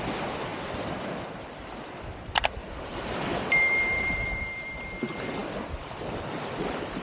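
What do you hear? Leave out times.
Small waves breaking and washing up on a sandy beach.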